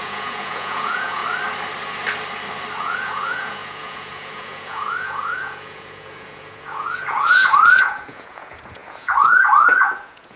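IDS alarm system sounding for the smoke-detector zone: pairs of quick rising chirps repeating about every two seconds, the signal that the smoke detector has tripped. The chirps grow louder in the second half.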